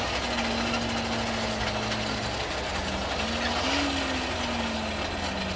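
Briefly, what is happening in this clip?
Hand-cranked forge blower whirring, forcing air into the coal fire to bring the iron back to heat.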